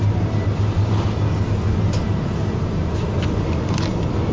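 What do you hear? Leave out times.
Steady low mechanical hum of supermarket refrigeration beside an open chiller case, with a few light rustles of plastic packaging being handled.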